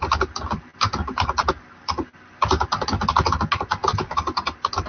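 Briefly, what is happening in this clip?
Typing on a computer keyboard: rapid runs of key clicks broken by a few brief pauses.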